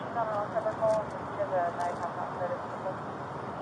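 Indistinct speech that the recogniser did not catch, over a steady background hum.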